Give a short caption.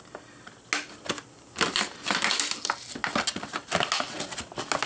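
Scissors cutting open a stiff clear-plastic blister pack, with repeated loud crackling and crinkling of the plastic as it is cut and pulled apart. Before that come a few faint clicks and rustles of the packaging being handled.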